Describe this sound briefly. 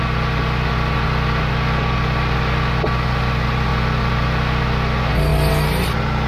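Small gas engine of a Wolfe Ridge 28 Pro hydraulic log splitter running steadily.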